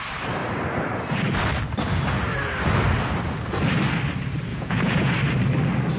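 Explosions from a weapon strike on a ground target: several heavy blasts roughly a second apart over a continuous rumble.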